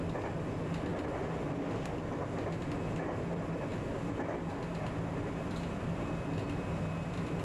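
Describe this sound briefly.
JR West 521 series electric train running, heard from the cab: a steady low hum with scattered rail clicks.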